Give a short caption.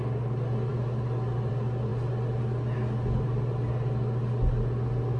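A steady low mechanical hum, heard in a small bathroom.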